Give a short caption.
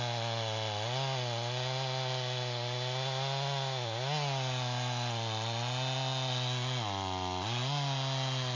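Gas chainsaw cutting through a log at full throttle, its engine note wavering as the chain bites.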